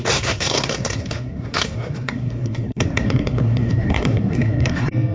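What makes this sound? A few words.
plastic packaging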